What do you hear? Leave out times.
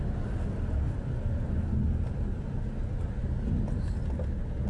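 Steady low rumble of a moving road vehicle, engine and tyre noise running evenly.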